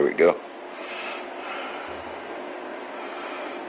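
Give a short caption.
Metal engine parts being handled during reassembly.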